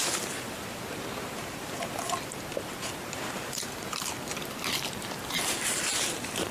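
Paper burger wrapper crinkling briefly at the start, then close-up chewing and biting of french fries, with scattered small crunches and clicks.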